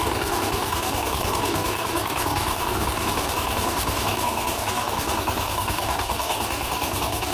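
VST Shakti walk-behind power tiller's single-cylinder diesel engine running steadily under load with a rapid, even, hard exhaust beat as its rotary tines churn through soil.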